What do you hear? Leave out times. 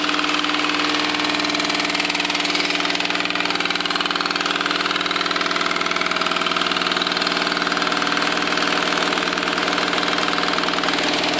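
Milling machine running steadily with a mechanical hum while a long metal strip is worked on its table.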